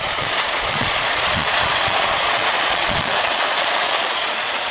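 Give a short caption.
AM radio hiss and static from a weak, distant AM broadcast station picked up at long range.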